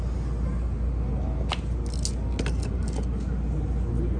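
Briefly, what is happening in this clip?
A rubber station stamp being pressed onto a paper card and set down on a wooden counter.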